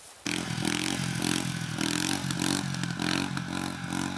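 Three-wheeled ATV's engine running and revving as the machine rides through grass. It starts abruptly about half a second in, with the pitch rising and falling.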